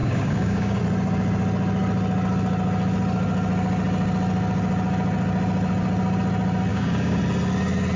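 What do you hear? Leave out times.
Turbocharged Chevrolet Silverado pickup's engine held at the drag strip starting line.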